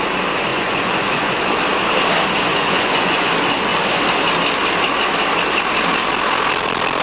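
Class 35 Hymek diesel-hydraulic locomotive running light as it approaches: a steady engine note with a held high whine and rail wheel noise, growing slightly louder.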